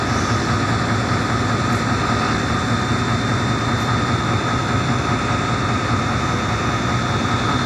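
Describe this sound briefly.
Diesel locomotive engine running steadily with a constant hum and whine as the replacement locomotive is brought onto the train.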